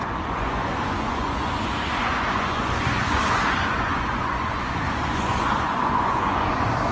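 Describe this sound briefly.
Road traffic with cars passing by, a steady tyre and engine noise that swells with each vehicle.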